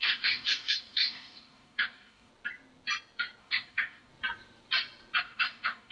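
Chalk writing on a blackboard: quick runs of short scratching strokes, about twenty in all, with brief pauses between the runs.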